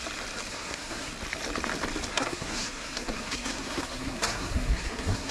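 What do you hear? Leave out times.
Mountain bike riding down a dirt singletrack, heard from a handlebar-mounted GoPro: tyres rolling over dirt, leaves and roots, with rattling clicks from the bike and wind buffeting the microphone.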